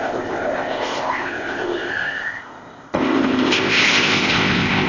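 A car's engine revving, its pitch climbing and then falling away. About three seconds in, a sudden cut brings a louder drag car launching at full throttle off the line.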